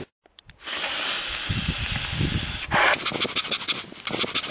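Rapid panting close to the microphone, about four or five quick breaths a second, starting about three seconds in after a low rumbling noise.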